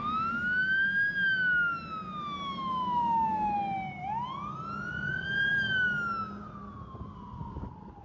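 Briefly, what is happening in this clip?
Fire engine siren on a slow wail as the engine approaches. The pitch rises quickly.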